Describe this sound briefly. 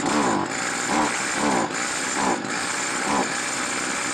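Stihl FS 55R string trimmer's small two-stroke engine running.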